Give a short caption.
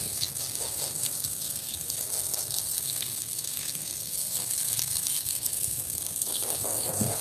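Water from a hose spraying onto a soapy, foam-covered rug lying on a stone floor, rinsing it: a steady rush and splatter of water on wet pile and stone.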